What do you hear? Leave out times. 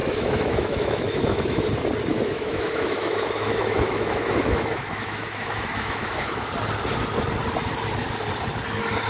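Twin outboard motors of a speedboat running steadily at speed, with water rushing in the wake and wind on the microphone.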